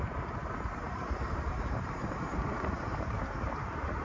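Wind buffeting the microphone of a phone carried on a moving bicycle: a steady rush with uneven low rumbling throughout.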